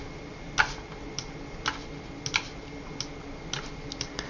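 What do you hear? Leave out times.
Scattered, irregular clicks from working a computer's mouse and keyboard, about a dozen in all.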